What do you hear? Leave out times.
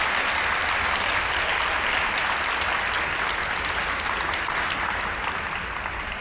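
Arena audience applauding a figure skater's finished program, with single claps standing out from the clapping.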